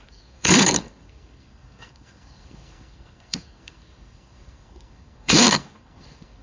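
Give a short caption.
Pneumatic impact wrench hammering in short bursts.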